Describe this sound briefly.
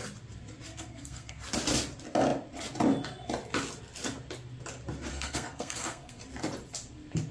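Cardboard parcel being cut open with scissors and pulled apart: scattered snips, crinkles and light knocks.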